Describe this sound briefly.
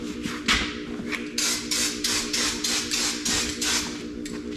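Aerosol spray-paint can spraying.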